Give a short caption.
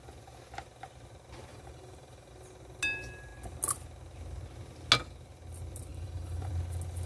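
Tools and fingers working the soil inside a glass fishbowl terrarium.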